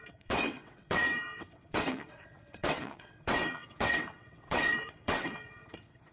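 Pistol shots fired in a steady string, about ten in all, less than a second apart, each followed by the brief ring of a struck steel plate target.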